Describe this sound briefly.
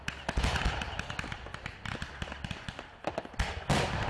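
Aerial fireworks going off in a dense barrage: many bangs from bursting shells in quick succession over a continuous crackle, with no pause.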